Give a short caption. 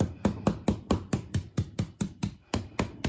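Stencil brush pounced hard through a 10 mil mylar stencil onto a fabric pillow case.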